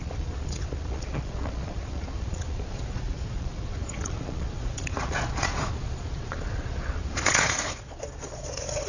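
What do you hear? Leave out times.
Close-miked biting and chewing of toasted garlic bread.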